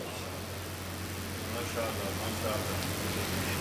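A pause in amplified speech: a steady low hum runs under faint voices murmuring in the hall, with a man's voice resuming loudly at the very end.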